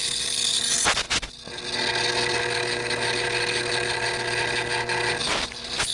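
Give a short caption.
Small bench lathe running, turning a model locomotive axle and wheel with a steady motor whine.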